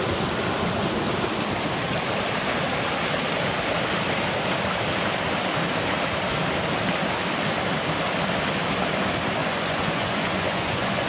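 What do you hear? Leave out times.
Shallow mountain stream running steadily over gravel and stones.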